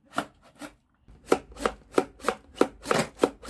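Toy water gun, used as an air blower, puffing air in quick repeated pumps at about three a second, with a brief pause about half a second in.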